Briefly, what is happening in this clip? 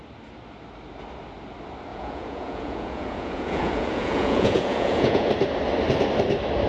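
Keisei 3700-series electric commuter train passing through a station at speed without stopping.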